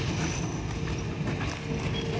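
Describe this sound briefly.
Steady street noise: a continuous low engine-like rumble with a higher hiss over it.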